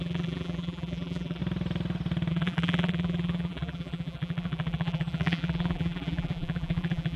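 Small old kick-start motorcycle's engine running steadily as a learner rides it in low gear, a fast even pulse that grows a little louder near the end as the bike comes back nearer.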